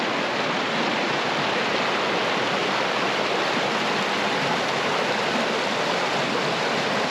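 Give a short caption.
Rushing water of a snowmelt-fed mountain brook.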